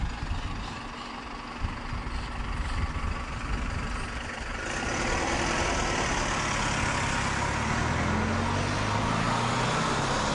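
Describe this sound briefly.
Tram under way.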